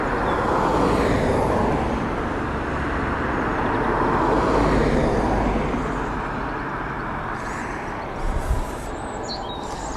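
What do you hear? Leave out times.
Road traffic passing on a main road: two vehicles go by, each swelling and fading, over a steady low wind rumble on the microphone.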